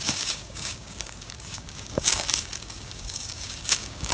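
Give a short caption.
Dry leaf litter and grass rustling and crackling in irregular short bursts as they are brushed and pushed through.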